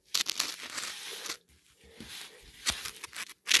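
Irregular rustling, scraping and crackling handling noise with a few sharp clicks, loudest in the first second and a half, as a hand and phone move about under an ATV.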